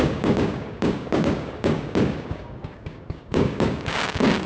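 Fireworks display: about fifteen sharp bangs of bursting shells, each trailing off, with a short lull near the middle. From about four seconds in the bangs come thicker over a continuous crackling hiss.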